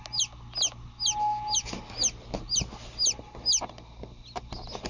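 Newly hatched chicken chicks peeping: a run of high, downward-sliding peeps about two a second, stopping after about four seconds, over a low steady hum.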